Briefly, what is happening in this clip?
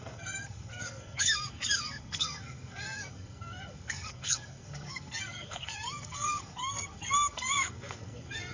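Baby monkeys crying with many short, high squeals and whimpers that each rise and fall in pitch.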